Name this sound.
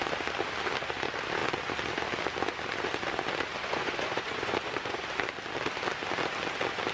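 rain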